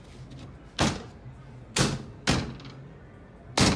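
Four sharp knocks on a marine-plywood sign panel seated in its steel angle-iron frame, each with a short decaying ring: the panel being knocked and pressed down into the frame to show how snugly it fits. The knocks come about a second in, two seconds in, half a second later, and near the end.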